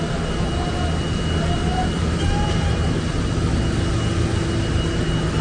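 Steady low city-street rumble and hum, with a faint thin high tone held throughout.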